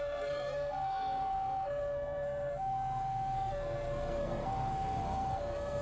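Railway level-crossing warning alarm sounding a two-tone high-low signal, switching pitch about once a second. A diesel-hauled passenger train approaches and passes across the crossing, its rumble growing louder through the second half.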